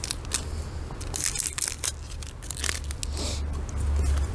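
Foil wrapper of a Pokémon TCG booster pack being torn open and handled, a series of short rips and crinkles. A low rumble grows louder near the end.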